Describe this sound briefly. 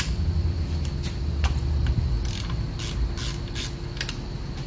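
Ratchet wrench clicking in a string of sharp clicks as the 15 mm oil drain plug is loosened.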